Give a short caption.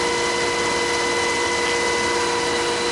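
Steady cabin noise of an HH-60G Pave Hawk helicopter in flight: an even rushing hiss with several steady tones held throughout.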